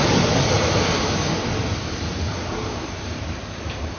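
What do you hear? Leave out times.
Sanyo 6000 series train's Mitsubishi IGBT VVVF inverter and traction motors accelerating.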